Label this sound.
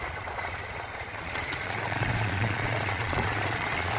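vehicle engine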